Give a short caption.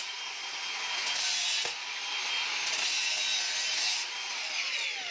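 Angle grinder grinding along the cut edge of a steel sheet, rounding off its corner.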